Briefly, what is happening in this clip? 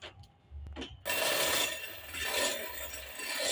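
Chain hoist taking up the weight of a large log.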